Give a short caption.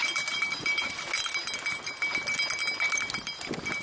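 Mountain bike rattling and clattering as it rides fast over a rough, dry dirt singletrack: a dense run of sharp knocks and clicks from the frame, chain and camera mount, with tyre crunch on sandy soil. A steady high-pitched tone runs under the clatter for most of it.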